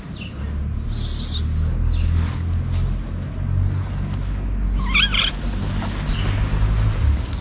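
Four or five short, high chirping calls a second or more apart, the strongest about five seconds in with a wavering pitch, over a steady low rumble.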